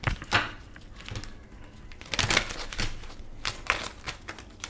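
A deck of tarot cards being handled and shuffled by hand: a run of irregular soft clicks and flicks of card against card.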